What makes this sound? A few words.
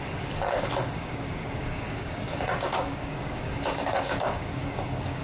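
cat grooming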